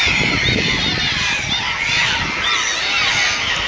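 Bottlenose dolphins whistling and squealing, many short arched calls overlapping one after another, with a low rumble in the first second and a half.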